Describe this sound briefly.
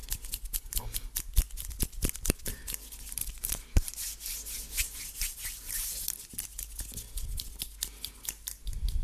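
Close-miked ASMR mouth sounds.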